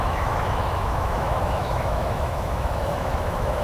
State Highway 17, Silverdale, Auckland, New Zealand
A short recording of the ambient sounds by the road.